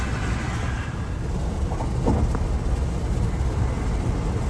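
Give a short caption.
Steady low road rumble of a car driving.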